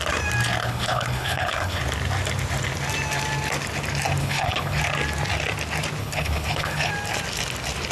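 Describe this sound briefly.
A dog crunching dry kibble off the ground, a quiet, irregular run of crisp crunches and clicks as it eats.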